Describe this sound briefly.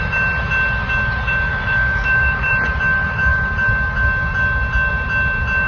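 Railroad grade-crossing bell ringing steadily while the crossing gates lower.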